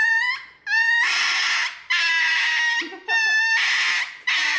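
A dog screaming in a run of about five long, high-pitched cries, each about a second long with short breaks between them.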